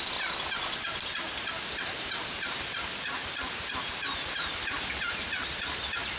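Wild turkey calling faintly: a long, even run of short calls, about three a second.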